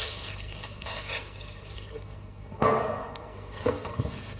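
WD-40 aerosol can spraying onto a sandblasted steel handsaw blade, a hissing spray that lasts about two seconds. About two and a half seconds in comes one sharp knock, the can being set down on the bench, followed by softer scuffing of a rag wiping the oil over the blade.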